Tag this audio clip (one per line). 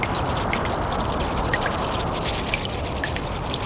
dungeon
cavern
cave
Halloween
bats
scary